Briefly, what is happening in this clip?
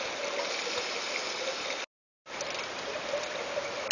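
Scuba regulator breathing heard underwater.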